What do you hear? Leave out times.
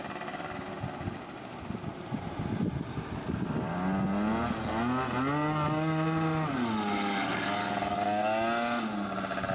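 Two-stroke engine of a Yamaha Aerox scooter with a Malossi Sport 70cc cylinder kit, freshly fine-tuned at the carburettor, revving up and down repeatedly.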